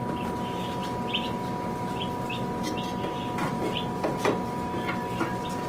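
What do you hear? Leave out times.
Birds chirping in short, high peeps at irregular intervals, over a steady faint hum. A few sharp clicks of plastic parts and wiring being handled inside an incubator.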